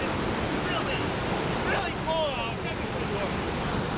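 Fast-flowing whitewater rushing steadily over rocks at a falls or rapids. A few short, high calls that glide in pitch sound over it.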